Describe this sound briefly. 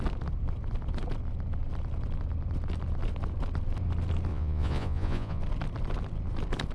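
Honda XL700V Transalp motorcycle's V-twin engine running steadily on the move over gravel, under a dense low rumble, with many short knocks and rattles all the way through.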